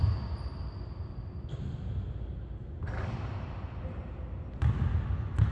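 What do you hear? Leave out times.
Basketball dribbled and bounced on a hardwood gym floor, the thumps coming in runs with pauses between, along with short high squeaks of sneakers on the court.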